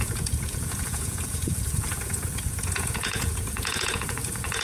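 A 1900s wooden spinning wheel running: a steady low rumble, with bursts of quick clicking rattle about once a second in the second half.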